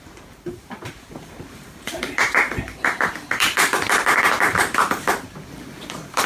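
A small group clapping hands irregularly, with some voices, starting about one and a half seconds in after a short hush and picking up again near the end.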